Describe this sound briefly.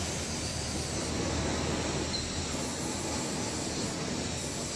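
5000-ton hydraulic press running with a steady hum and hiss, with a few sharp metal knocks.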